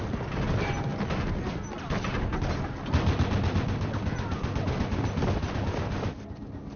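Rapid, sustained gunfire from a hand-cranked Gatling gun, mixed with other shots, in a film battle soundtrack. The firing stops about six seconds in.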